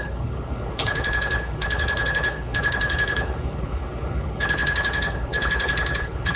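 Rolling Wrench electric fuel pump chirping in short repeated bursts, each under a second long with brief gaps between them and one longer pause in the middle, each burst a high trill of rapid clicks. This is the pump cycling as it primes fuel through the line to the carburetor, with the key on and the engine not yet started.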